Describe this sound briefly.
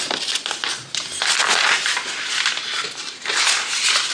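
Paper rustling and crinkling as an IKEA assembly instruction booklet is handled and its pages flipped, in irregular rustles.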